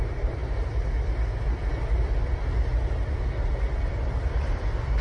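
Loud, steady low rumble of aircraft engine blast and the wind it drives buffeting the microphone.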